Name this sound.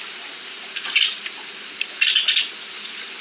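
stream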